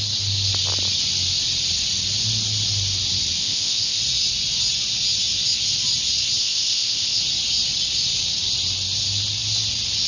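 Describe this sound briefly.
Steady, high-pitched insect chorus that hisses on without a break.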